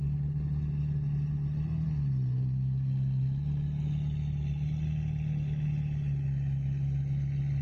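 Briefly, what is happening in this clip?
Ferrari F355's V8 engine running at a steady fast idle.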